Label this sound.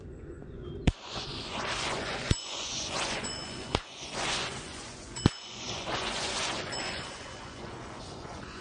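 e-match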